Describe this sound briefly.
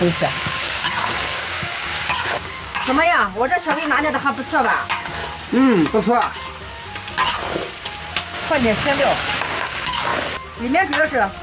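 Chicken pieces sizzling in hot oil in a large wok, stir-fried with chopped dried chilies as their moisture cooks off. A metal spatula scoops and scrapes against the wok again and again, with scraping sounds that rise and fall in pitch.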